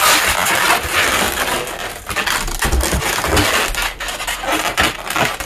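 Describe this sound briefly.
Inflated latex modelling balloons squeaking and rubbing under the hands as they are squeezed, twisted and pushed into shape.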